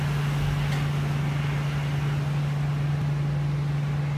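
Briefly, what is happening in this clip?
Steady low machine hum, unchanging throughout.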